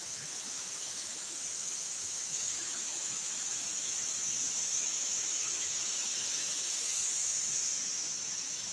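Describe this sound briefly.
Small river waterfall: water pouring over a rock ledge into a pool, a steady even rush with no breaks.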